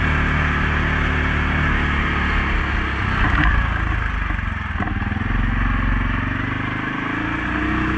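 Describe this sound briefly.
CFMOTO CForce 500S ATV's single-cylinder engine running under way.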